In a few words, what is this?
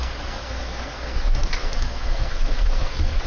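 computer mouse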